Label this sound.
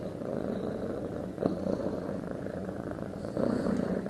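cat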